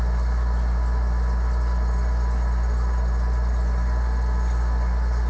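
Window air conditioner running: a steady low hum that does not change.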